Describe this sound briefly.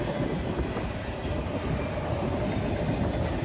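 Double-stack intermodal freight train's well cars rolling past, with steel wheels clicking over the rail joints over a steady rumble.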